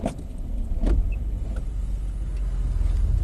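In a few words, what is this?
car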